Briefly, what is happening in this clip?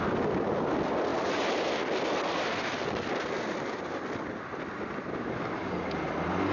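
Mercedes-Benz 190SL roadster on the move.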